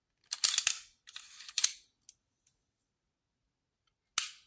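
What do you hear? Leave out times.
Beretta PX4 Compact Carry pistol being dry-fired.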